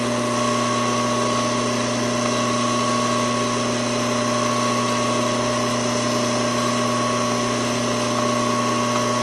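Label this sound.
electrical hum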